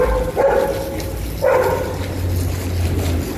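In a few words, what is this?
dog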